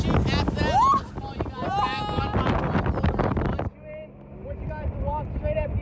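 Wind buffeting the microphone and water rushing past a motorboat running fast, with voices calling out over it. About three and a half seconds in it cuts sharply to a quieter deck: a man talking over a low steady hum.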